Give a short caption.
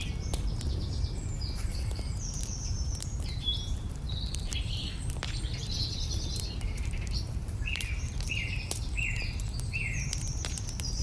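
Small birds chirping and singing on and off throughout over a steady low background rumble, with a few sharp clicks of small utensils.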